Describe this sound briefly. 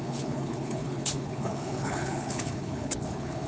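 Furnace blower running with a steady hum and rush of air.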